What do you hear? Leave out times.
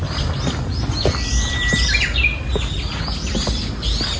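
Many small birds chirping in a dense chorus of quick, high calls, over a steady low outdoor rumble, with the light footsteps of someone walking a woodland trail and steps.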